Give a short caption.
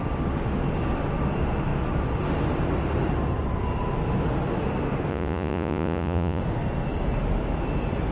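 Continuous mechanical drone of running machinery at a steady level, with faint high whines over it, consistent with a tanker truck's engine and pump running while it loads oily water.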